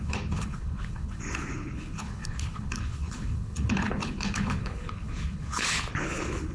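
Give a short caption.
Light clicks and rattling of small plastic parts as a Husqvarna 455 Rancher chainsaw's rear handle and throttle parts are fitted back together by hand, with a few sharper clicks.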